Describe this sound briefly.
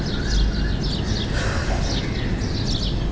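Small birds chirping over a steady low rumble of background noise.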